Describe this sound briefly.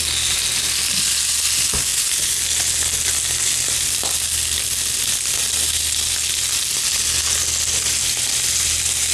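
Beef tenderloin medallions searing in a hot stainless-steel skillet.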